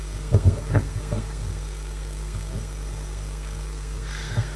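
Steady low electrical mains hum from the sound system, with a few soft knocks in the first second and a half.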